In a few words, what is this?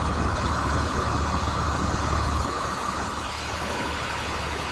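tractor engine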